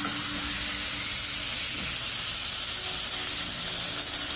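Smashburger patties sizzling steadily in a hot cast iron braiser. The hiss starts abruptly and holds at an even level.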